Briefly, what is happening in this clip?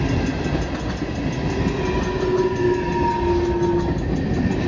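Freight train covered hopper cars rolling past, with a steady loud rumble and clatter of steel wheels on the rails.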